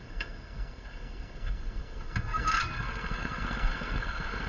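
Mini bike's small engine starting about halfway through, after a short scrape, then running at idle.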